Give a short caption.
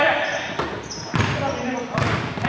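Live basketball game in a gym: the ball bouncing on the hardwood floor, sneakers squeaking and players' short, indistinct calls, echoing in the large hall.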